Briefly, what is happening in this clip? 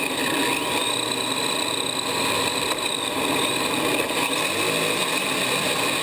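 Radio-controlled drift car's motor and drivetrain whining continuously, the pitch rising and falling again and again with the throttle, heard from a camera mounted on the car itself.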